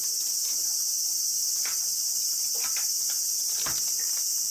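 Steady high-pitched insect chorus, with a few light knocks and a louder thump just under four seconds in.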